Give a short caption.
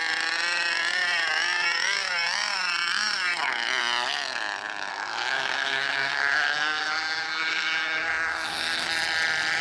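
KB 46 outboard engine of a radio-controlled F1 model racing boat running, a high whine with many overtones.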